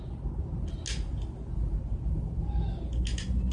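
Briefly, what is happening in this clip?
Irregular light clicks of BBs being loaded by hand into a toy BB gun's plastic magazine.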